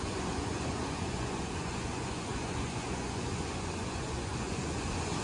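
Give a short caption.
Rough sea surf breaking over shore rocks and sand: a continuous rush of whitewater that swells and eases slowly as the waves come in.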